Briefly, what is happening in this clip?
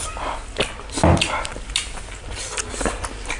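Chewing of spicy chow mein noodles.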